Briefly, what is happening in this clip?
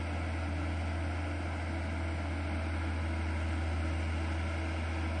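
Loaded Hino 500 diesel dump truck labouring up a steep hairpin climb, its engine giving a steady low drone that slowly grows louder as the truck approaches.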